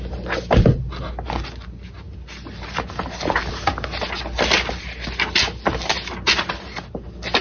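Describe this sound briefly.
Paper rustling as the pages of a small notebook are turned and handled, with a ballpoint pen scratching across the paper and a few sharp clicks and taps.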